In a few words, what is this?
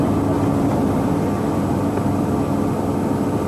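motor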